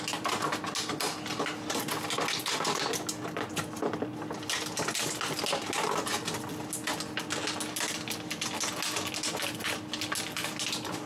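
Clear plastic packaging crinkling and crackling in rapid, irregular bursts as an action figure is pulled and worked free of it.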